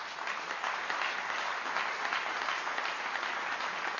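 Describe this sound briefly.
Audience of a few hundred people applauding, many hands clapping at once.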